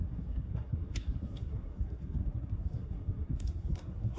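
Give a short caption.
Close-miked chewing and biting of a curry-coated chicken drumstick and rice, with wet mouth clicks and smacks scattered throughout.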